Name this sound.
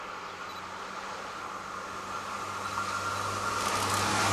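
train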